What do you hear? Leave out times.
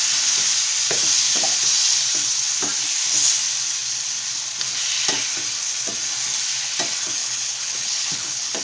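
Chopped tomatoes and onions sizzling in hot oil in a metal pan while a spatula stirs them, knocking and scraping against the pan many times at an uneven pace. The sizzle eases slightly as the tomatoes settle into the oil.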